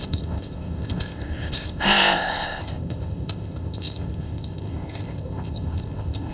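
Light metallic jingling and clinking, on and off, while walking on pavement, over a steady low rumble. About two seconds in there is one short, louder voice-like sound that drops in pitch.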